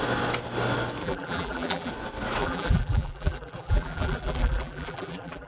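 Steady mechanical rumble of laboratory ventilation. Several low thumps about three to five seconds in come from walking with a handheld camera.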